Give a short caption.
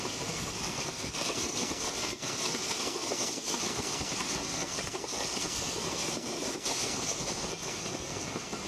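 Passenger train running at high speed, heard from an open coach door: a steady rush of wind and wheel-on-rail noise, with occasional faint clicks from the rails. The wind pushes hard against the phone's microphone.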